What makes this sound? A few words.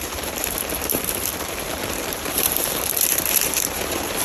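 dry leaves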